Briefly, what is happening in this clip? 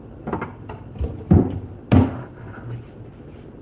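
Kitchenware being handled.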